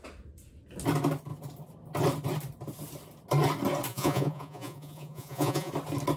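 Large cardboard shipping box being handled and opened: about five irregular bursts of cardboard scraping and rustling.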